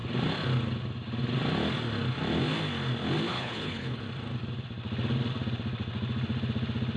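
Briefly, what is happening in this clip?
Air-cooled single-cylinder motorcycle engine, freshly rebuilt with a new piston and rings, being started: several stuttering attempts that catch and die.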